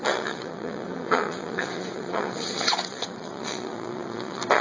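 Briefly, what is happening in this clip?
Scuffling and rustling of a dog and cat play-fighting, in several short bursts over a steady low background hum.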